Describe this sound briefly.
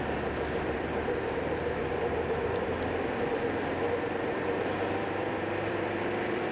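Car engine and tyre noise heard from inside the cabin while driving, loud and steady.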